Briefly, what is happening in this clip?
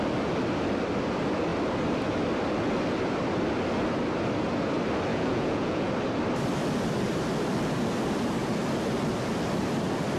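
Rushing, falling water of a waterfall: a steady, even rush of noise with no breaks, its tone growing duller and brighter a few times.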